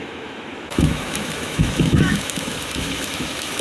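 Spam frying and potatoes boiling side by side in a non-stick frying pan: steady sizzling with fine crackles, starting abruptly about a second in. A few low thumps come around two seconds in.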